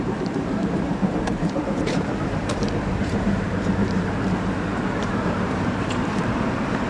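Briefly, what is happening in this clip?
Steady low engine hum under a rushing noise.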